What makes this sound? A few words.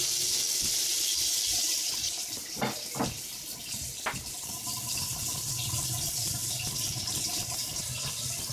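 water tap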